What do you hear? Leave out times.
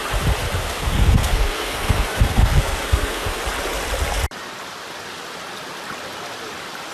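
Small rocky stream trickling over stones: a steady hiss of running water.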